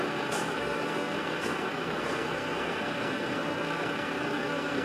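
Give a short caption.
Land Rover Discovery TD5's five-cylinder turbodiesel idling steadily while the air suspension lifts the rear towards its high ride setting.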